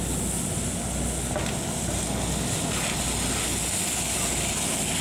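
Steady hiss of light rain on wet ground, with a car's tyres swishing past on the wet road from about three and a half seconds in, growing a little louder. A single small click about a second in.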